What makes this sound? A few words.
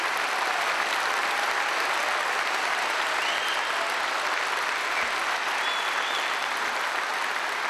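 applause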